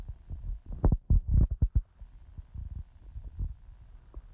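Low, dull thumps and knocks, with a cluster of louder ones about a second in, from a hand gathering chopped coriander on a plastic cutting board.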